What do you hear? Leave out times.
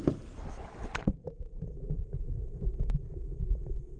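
A camera dipped from a kayak into murky lake water: a couple of handling knocks.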